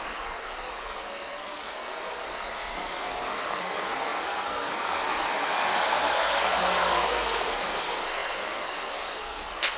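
A car driving past on the street, growing louder to a peak about two-thirds of the way through and then fading, over a steady outdoor hiss. A sharp click near the end.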